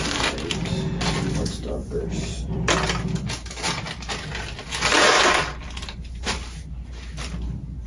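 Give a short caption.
Small plastic bottle stoppers and caps poured from a plastic bag into a plastic storage drawer.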